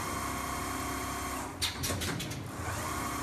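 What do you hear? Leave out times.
Automatic double-flyer armature winding machine running.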